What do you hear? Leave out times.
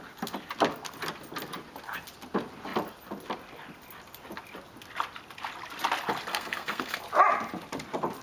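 Several dogs, including a Siberian husky and a Great Dane mix, playing roughly: scattered bursts of whimpers and short barks with paws and water being splashed in a plastic wading pool.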